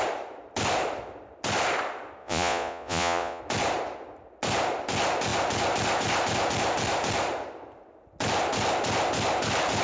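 AK-pattern firearm firing: seven single shots about a second apart, then a fast string of shots about six a second. After a brief pause near the eight-second mark, another fast string follows.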